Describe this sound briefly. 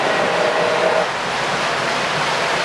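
O-gauge MTH RailKing Coors Light Silver Bullet model train running on three-rail track: a steady rumble and clatter of wheels and motor.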